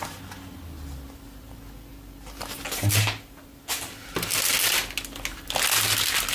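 A soft thump about three seconds in, then crinkling of a clear plastic bag holding a plastic miniatures sprue, in two short bouts, as the bagged magazine issue is handled and laid down.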